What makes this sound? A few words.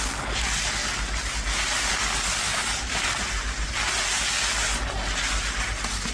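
cleaning paste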